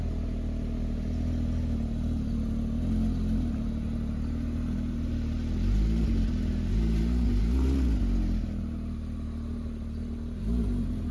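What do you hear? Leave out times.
Car engine idling steadily.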